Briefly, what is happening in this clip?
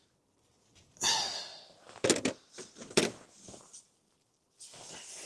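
Ratchet wrench clicking in short runs as a 10 mm bolt on a car is tightened down hard, with separate clicks between a couple of longer, faster runs of ratcheting.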